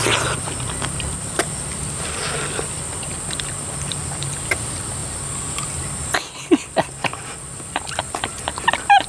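Eating a ripe red dragon fruit: wet smacking and chewing clicks as the soft flesh is bitten, starting a little past halfway, with a brief falling hum from the eater near the end. Before that, a steady high-pitched buzz.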